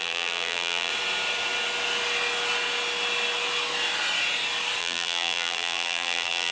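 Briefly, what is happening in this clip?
Handheld hot air brush, a dryer with a round brush attachment, blowing steadily as it is worked through hair.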